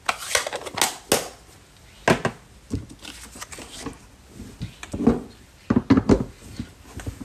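Sharp plastic clicks and knocks of rubber-stamping tools being handled: an ink pad and the clear acrylic plate and parts of a Stamparatus stamp-positioning tool being moved and set down. Several come in the first second and a half, the loudest a little past five seconds in, then a quick run of smaller knocks.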